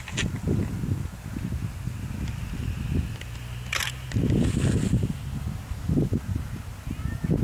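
Camera shutter clicks, two in quick succession right at the start and one about four seconds in, over a low, irregular rumble.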